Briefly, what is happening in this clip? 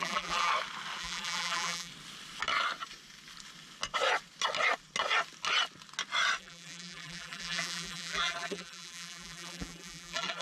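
Beaten egg frying in a rectangular tamagoyaki pan on a portable gas stove as a rolled omelette is made, with repeated sharp taps and scrapes of a utensil against the pan.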